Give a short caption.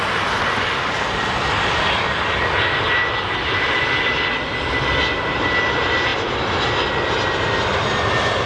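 Boeing 737 airliner on final approach with gear down, its jet engines giving a loud steady roar with a high whine that slowly falls in pitch as it passes.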